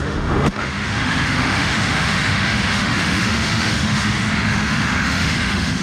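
Dozens of off-road dirt bike engines revving together at a mass race start, a dense, steady drone of many engines as the pack pulls away. A short sharp click sounds just over half a second in.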